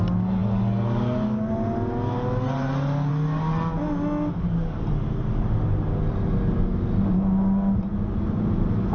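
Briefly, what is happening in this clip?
Race car engine heard from inside its stripped cabin, running hard on track.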